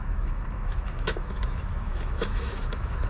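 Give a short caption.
Outdoor garden ambience: a steady low rumble with scattered knocks and clicks.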